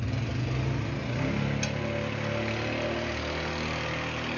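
A steady low mechanical hum, like a running engine or motor, whose pitch shifts slightly about one and a half seconds in. A single faint click comes about two seconds in.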